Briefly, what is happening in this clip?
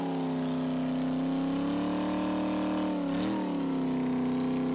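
Off-road 4x4 competition truck's engine running at high revs, its pitch dipping and recovering again and again as it labours to push the mud-packed tyres through deep mud, with a couple of sharp knocks late on.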